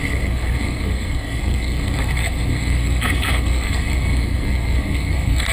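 Sportfishing boat's engine running with a steady low rumble. Two short sharp noises come about three seconds in, then a louder cluster of sharp noises near the end.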